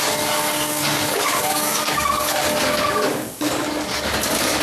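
Garage door opener running, a steady mechanical whir with a held hum as the sectional door travels. It breaks off briefly about three and a half seconds in, then starts again.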